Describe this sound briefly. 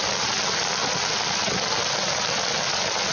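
Heavy rain falling steadily: a loud, even hiss of drops on wet ground, rocks and leaves.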